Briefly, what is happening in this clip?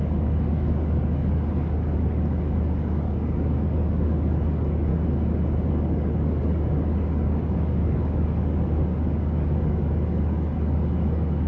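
Airliner cabin noise at cruising altitude: the steady rumble of the engines and airflow, heaviest in the low range, with a few faint, even whining tones above it.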